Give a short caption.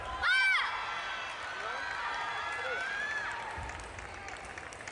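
A table tennis rally.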